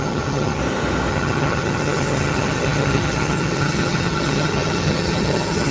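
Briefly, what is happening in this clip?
Aircraft turbine engine noise that runs steadily throughout.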